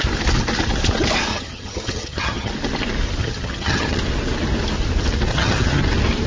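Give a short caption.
Mountain bike riding down a rough trail: tyres rumbling over the ground and the bike rattling with irregular knocks, with wind noise on the microphone.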